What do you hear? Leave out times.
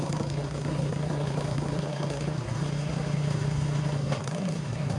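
Jansen RD-500 tracked mini dumper with hydrostatic drive, its engine running steadily while the machine pushes sand with its front blade.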